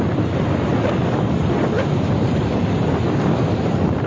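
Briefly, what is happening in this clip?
Loud, steady wind buffeting the microphone of a handheld phone while riding on a moving motorbike.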